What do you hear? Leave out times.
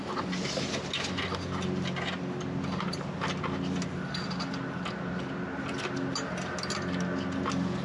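Irregular small metallic clicks and taps of a wrench working on the throttle linkage at a riding-mower engine's carburetor, over a steady low hum.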